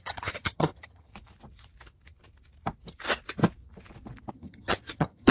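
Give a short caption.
Light clicks and knocks of a tape roll and wooden blank being handled on a bench.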